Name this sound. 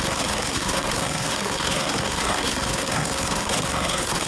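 drilling rig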